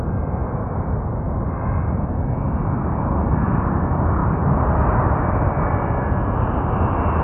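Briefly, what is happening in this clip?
Twin-engine Boeing 777 jet engines on final approach.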